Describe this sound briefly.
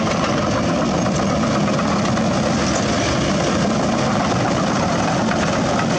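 Heavy diesel engines of dump trucks and a Kobelco SK200 hydraulic excavator running steadily, a continuous low engine hum.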